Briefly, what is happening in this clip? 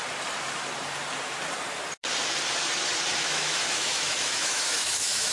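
00 gauge model trains running on the layout.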